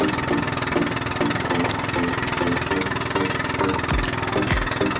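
Small outrigger fishing boat's engine running steadily under way. A few low thumps come in near the end.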